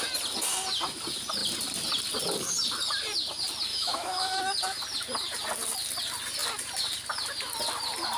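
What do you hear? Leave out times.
Free-range native chickens clucking around a yard.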